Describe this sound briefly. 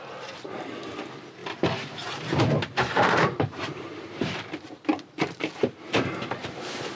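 Top cover of a 12 V camper fridge being unscrewed and worked loose by hand: irregular knocks, clicks and scraping of the panel until it comes off.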